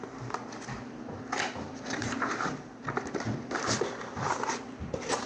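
Paper sheets being handled and leafed through by hand: irregular rustling with crisp flicks and taps, the sharpest about one and a half seconds in and a cluster near the end.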